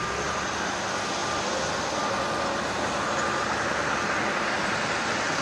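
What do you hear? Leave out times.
Distant helicopter, a steady drone that fades slightly as it flies away.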